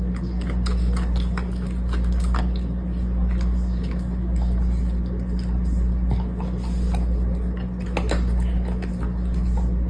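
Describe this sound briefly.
Beagle eating dry kibble from a stainless steel bowl: irregular crunching and chewing with scattered sharp clicks, over a steady low hum.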